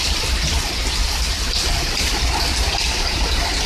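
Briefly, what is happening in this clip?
Heavy rain pouring down steadily, with scattered short taps of drops hitting close by.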